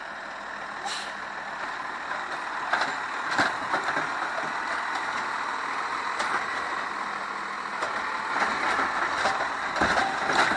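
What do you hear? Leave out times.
Scorpion automated side-loader garbage truck driving up and approaching.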